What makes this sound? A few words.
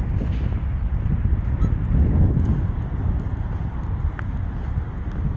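wind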